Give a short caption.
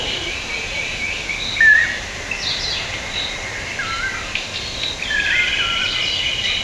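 Forest birds calling.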